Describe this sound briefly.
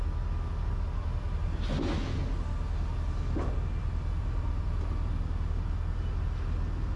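Steady low rumble of a vehicle running.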